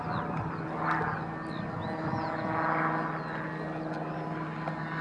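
Distant radio-controlled model aircraft droning steadily as its motor and propeller run in flight, the sound swelling a little twice.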